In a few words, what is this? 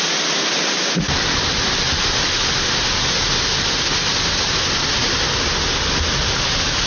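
rushing noise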